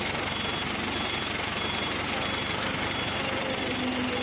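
Mobile hydraulic crane's diesel engine running steadily under load while hoisting a crate. A faint high beep repeats about twice a second over it.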